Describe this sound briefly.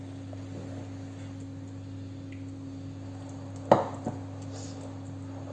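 Pastry brush dabbing melted butter onto phyllo sheets in a glass baking dish, soft and faint over a steady low hum.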